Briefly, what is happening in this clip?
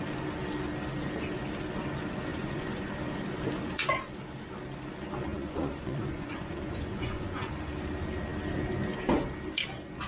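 Metal spatula scraping and striking a wok while a large batch of yellow bamboo shoots with fish balls is stir-fried, over a steady low hum.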